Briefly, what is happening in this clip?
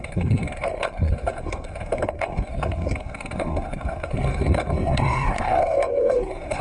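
Riding noise of a trail-a-bike: wind on the handlebar-mounted microphone, with scattered rattles and clicks from the bike.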